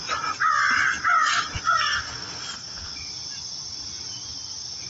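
A bird calling about four times in quick succession, over a steady high drone of insects.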